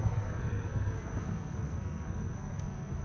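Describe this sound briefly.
Insects droning outdoors: one steady high-pitched tone that holds without a break.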